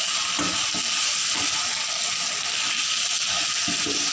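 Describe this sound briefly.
Beef liver pepper fry sizzling in a nonstick kadai as a wooden spatula stirs it. There is a steady sizzle.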